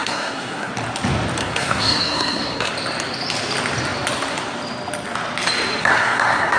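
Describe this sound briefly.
Table tennis balls clicking sharply against bats and tables, in several overlapping rallies at irregular intervals, echoing in a large sports hall.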